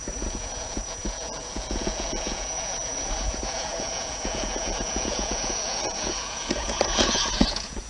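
Radio-controlled rock crawler climbing a rock face: irregular clicks and knocks of its tyres and chassis against the stone, with a louder scrabbling stretch about seven and a half seconds in that holds the sharpest knock.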